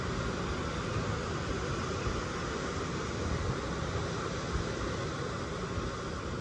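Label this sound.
road traffic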